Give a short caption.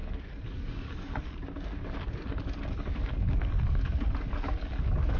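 Mountain bike riding over a rugged rocky trail: tyres crunching and the bike rattling, with many small clicks.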